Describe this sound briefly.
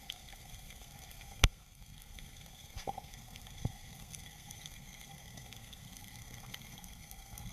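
Underwater sound.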